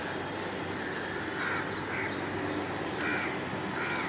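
A crow cawing three short times, about halfway through and near the end, over steady background noise.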